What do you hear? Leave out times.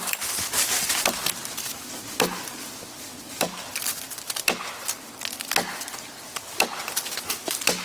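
Gränsfors Bruks Mini Hatchet chopping a notch into a log.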